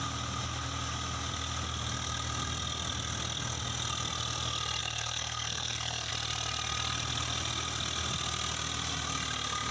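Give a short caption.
Diesel farm tractor engine running steadily while a rear rotary tiller churns wet mud.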